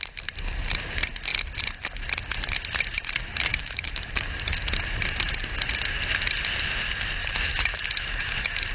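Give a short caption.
Storm-force wind buffeting a phone's microphone on a stormy shore, loud and gusty.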